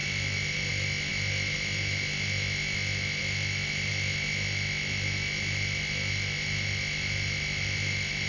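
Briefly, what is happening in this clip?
Old refrigerator's compressor running with a steady buzzing hum and a high-pitched whine, the low hum throbbing slowly and evenly.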